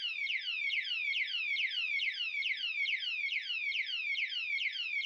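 Alarm padlock's built-in siren sounding loudly as a rapid run of falling sweeps, about four a second. This is its anti-tamper alarm, set off by touching or knocking the armed lock.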